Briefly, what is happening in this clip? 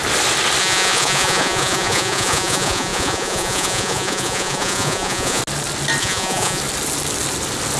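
Sliced onions tipped into hot oil in a large metal kadai, a loud sudden sizzle that settles into a steady frying hiss, slowly fading. Light scrapes and clicks from a metal spatula stirring the onions.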